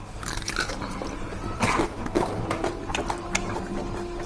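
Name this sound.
chewing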